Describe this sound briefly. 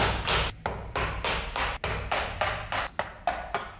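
Steel chisel scraping and paring crumbling, beetle-damaged wood out of an old table rail: runs of short scraping strokes.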